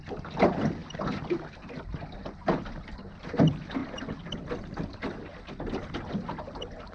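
Water splashing and slapping against the hull of a small wooden sailing rowing boat under way in a gentle breeze: a steady rush of passing water broken by irregular splashes.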